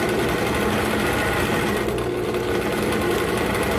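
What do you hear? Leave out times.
Industrial sewing machine stitching a seam in two runs.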